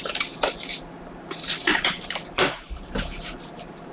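Football trading cards being handled: cards slid off a stack and set down on the table, with several short scrapes and clicks, the sharpest a bit past halfway.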